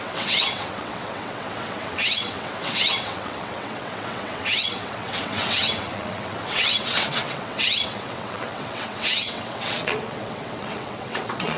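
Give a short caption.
A small bird chirping.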